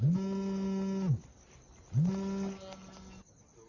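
A mobile phone on vibrate buzzing twice: one buzz of about a second, then a shorter one, each sliding up in pitch as it starts and down as it stops.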